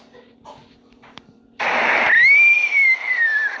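A faint low hum, then about two seconds in a sudden loud rush of noise carrying a high whistling tone that rises briefly and then slides slowly down for about two seconds before cutting off.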